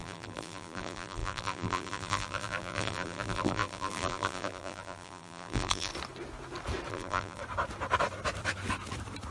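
Rapid panting breaths, faint and close.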